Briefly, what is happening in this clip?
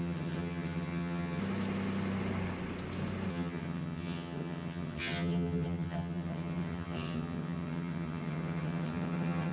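Front-loading garbage truck's diesel engine running steadily while the truck handles a metal dumpster.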